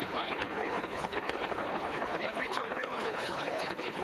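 New Year fireworks going off continuously: a dense run of crackles and bangs, with people's voices talking over them.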